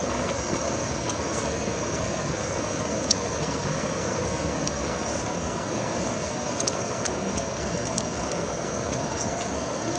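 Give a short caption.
Steady rushing of a flowing river, even and unbroken, with a constant thin high-pitched tone over it.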